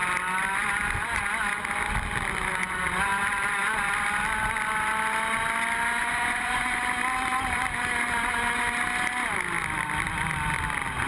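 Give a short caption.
Iame X30 125cc two-stroke kart engine heard onboard at racing speed, its revs climbing steadily on the straights and falling sharply into the corners several times, with a rushing noise underneath.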